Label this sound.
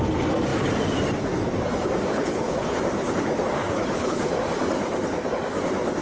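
train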